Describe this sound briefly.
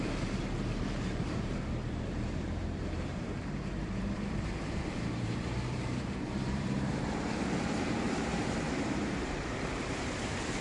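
A vehicle driving slowly through floodwater flowing over a low-level bridge: water rushing and splashing against the tyres and body, with the engine's low hum underneath and some wind on the microphone.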